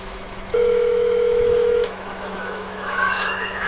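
Telephone call tones from a smartphone dialing, played back through laptop speakers: a steady held tone lasting about a second, starting just under a second in.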